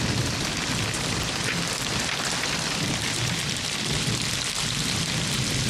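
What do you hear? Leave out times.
Steady rain falling hard and pattering on surfaces, with a low rumble underneath.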